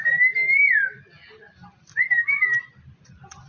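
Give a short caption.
A rooster crowing.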